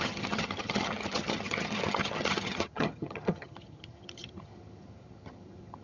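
Footsteps and a pulled wagon crunching over gravel. About two and a half seconds in, a sharp click, then the Audi Q5's electric power tailgate motor hums steadily as the tailgate lifts open.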